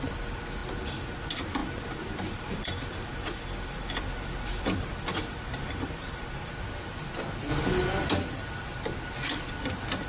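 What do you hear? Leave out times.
Combination wrench turning the nut on a truck's ball joint stud: irregular sharp metallic clicks as the wrench is swung and reset on the nut, some much louder than others.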